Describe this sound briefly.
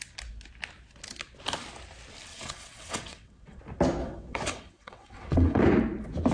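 Parcel packaging being torn open and crinkled by hand: irregular tearing and rustling of paper and tape, with short crackles.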